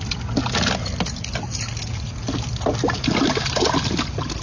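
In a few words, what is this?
water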